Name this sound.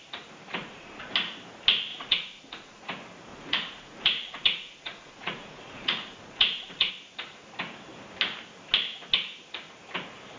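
mechanism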